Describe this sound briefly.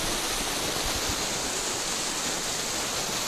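Waterfall pouring off a rock overhang and splashing into a pool.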